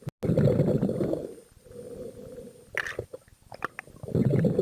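Muffled underwater noise on a diver's camera: low rumbling surges about every two seconds, with a cluster of short clicks and ticks a little past the middle.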